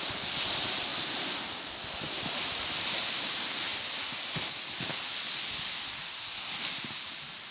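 Pulk sleds and a plastic kayak dragged over snow on a tow line: a steady hiss and scrape of the hulls on the snow, with a few soft knocks about four and a half seconds in, fading as they move away near the end.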